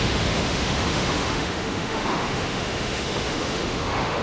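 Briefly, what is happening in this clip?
Loud, steady rushing hiss, like wind blowing on a microphone, swelling and easing slowly.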